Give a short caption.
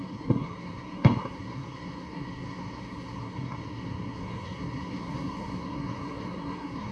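Sharp bangs and pops from a fire burning through vans and a smokehouse. There are seven irregular reports.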